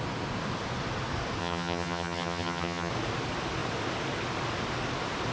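Steady rush of a mountain creek and waterfall cascading over rocks.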